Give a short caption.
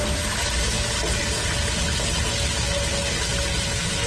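Fish frying in hot oil in a pot, a steady sizzle with popping oil.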